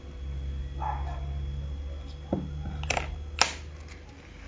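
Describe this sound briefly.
A few sharp clicks and knocks over a low steady hum.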